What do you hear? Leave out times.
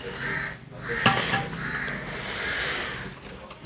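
A few sharp clicks and knocks of a circuit card being handled and fitted into a UPS cabinet, amid swells of breathing close to the microphone.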